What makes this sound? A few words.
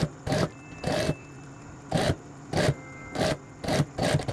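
sewing machine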